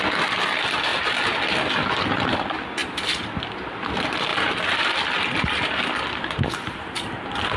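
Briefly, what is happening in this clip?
Water boiling in a metal wok on a gas burner with pasta in it: an uneven crackling, bubbling noise with scattered sharp pops.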